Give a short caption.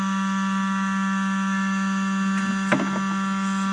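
Electric cream separator running, separating cream from sheep's milk: a steady hum with many overtones from its motor and spinning bowl.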